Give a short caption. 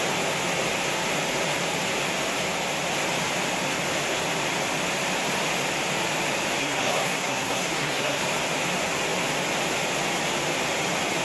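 Grain sorting machine for mung beans running steadily: a constant, loud machine hum and hiss with no change in pace or pitch.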